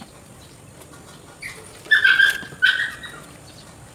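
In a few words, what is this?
animal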